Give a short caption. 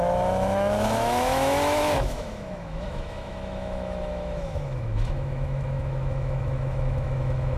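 Single-turbo Mk4 Toyota Supra's inline-six accelerating hard through its Blitz Nur-Spec exhaust, the pitch rising with a growing rushing hiss under boost, typical of a wastegate screamer pipe.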